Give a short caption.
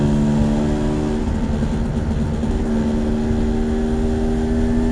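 Polini-tuned moped engine running under way.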